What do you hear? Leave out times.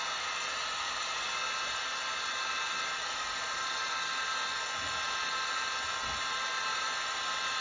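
Handheld electric heat gun running steadily, an even rushing hiss of its blower, as it shrinks a heat-shrink grip sleeve down onto a racquet handle.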